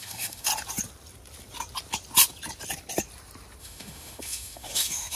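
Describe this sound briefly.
Dogs making short, small vocal sounds, with several sharp clicks.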